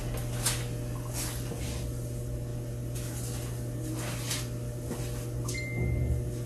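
Steady low hum with scattered faint clicks and taps, and a brief high tone about five and a half seconds in.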